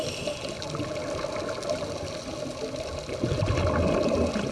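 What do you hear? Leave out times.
Underwater camera audio of a scuba diver breathing through a regulator.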